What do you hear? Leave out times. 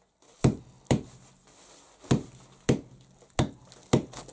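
Hammer blows driving a wedge into the wooden handle of a hand tool to fix its head tight.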